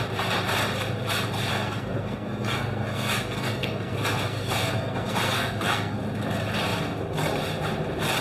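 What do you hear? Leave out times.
A steady low machine hum under a rushing air noise that swells and fades again and again, from the compressed-air spray-painting equipment in the booth.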